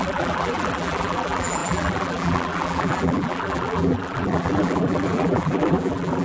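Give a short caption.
Steady road traffic noise on a busy city street, with some wind on the microphone.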